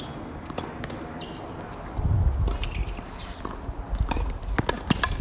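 Tennis rally on a hard court: sharp pops of racket strings hitting the ball and the ball bouncing. Several loud hits come close together near the end, and there is a low rumble about halfway through.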